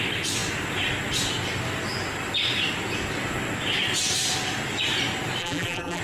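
Small birds chirping, short separate chirps about once a second over a steady low background hiss.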